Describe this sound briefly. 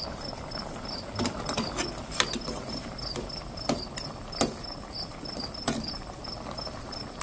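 Insects chirping in a fast, even pulse with a steady high whine alongside, over faint bubbling from a pot boiling on a gas stove.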